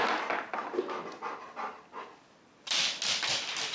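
A dog panting fast, about four or five breaths a second, pausing a little past the middle, then panting again more loudly near the end.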